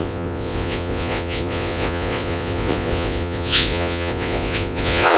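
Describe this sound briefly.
Crinkling and rustling of a nylon sling bag being handled as items are packed into it.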